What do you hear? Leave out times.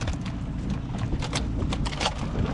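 Freshly caught mahi-mahi flapping on a fibreglass boat deck, its body and tail slapping the deck in quick, irregular knocks, over a steady low rumble of wind on the microphone.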